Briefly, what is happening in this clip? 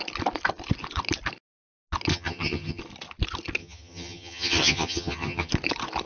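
Close-miked, exaggerated chewing and crunching mouth noises.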